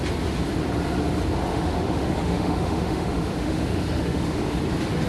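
Steady, even rumble of running machinery with no breaks or changes, and faint voices beneath it.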